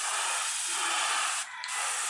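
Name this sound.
airbrush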